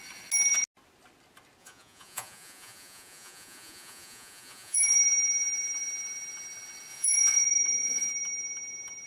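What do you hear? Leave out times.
A Roman striking clock's bell being struck in groups: two blows, two blows, three blows.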